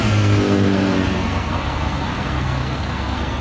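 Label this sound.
fire engine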